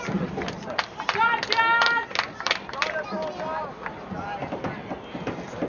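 Distant voices shouting across an outdoor soccer game, with one loud drawn-out yell about one and a half seconds in. Scattered sharp clicks fall through the first half.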